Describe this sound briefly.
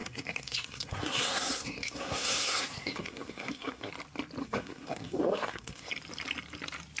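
Close-miked wet eating sounds: slurping saucy Chinese glass noodles and spicy tteokbokki, and chewing a rice ball. There are sticky, wet mouth smacks and small clicks throughout.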